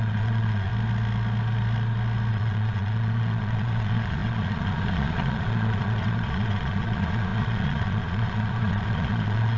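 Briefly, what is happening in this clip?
Comco Ikarus C42B ultralight's engine and propeller droning steadily in flight, heard from inside the cockpit.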